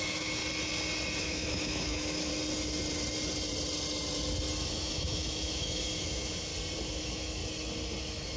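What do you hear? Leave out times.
Electric motor and gear whine of an RC monster truck (Tamiya Clodbuster) driving through snow, growing louder as it comes close.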